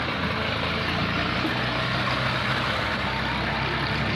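Motor vehicle engine running with a steady low hum over busy street noise.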